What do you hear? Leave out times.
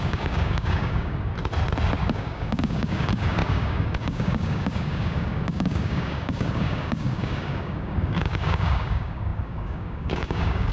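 Fireworks display.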